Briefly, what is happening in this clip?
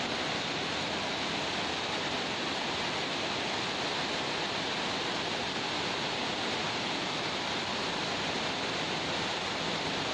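Heavy tropical downpour: a steady hiss of rain pouring onto roofs, balconies and the street.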